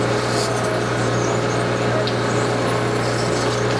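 SSI 600E slow-speed, high-torque dual-shaft electric shredder running and shearing EPDM rubber door and windshield trim. Its electric drive gives a steady hum, with scattered squeaks and clicks from the rubber being cut.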